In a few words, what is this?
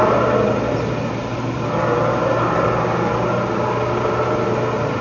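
room tone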